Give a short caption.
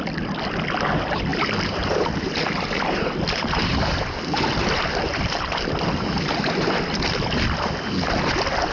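Choppy seawater sloshing and splashing around a camera bobbing at the surface, in a steady run of irregular slaps with some wind on the microphone.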